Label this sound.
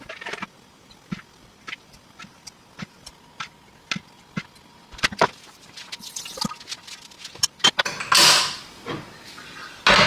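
clicks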